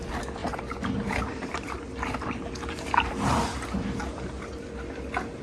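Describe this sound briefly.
A horse chewing and snuffling right at the microphone, with scattered small knocks and rustles, over a faint steady hum.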